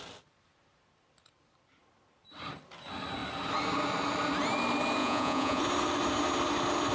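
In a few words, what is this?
grain mill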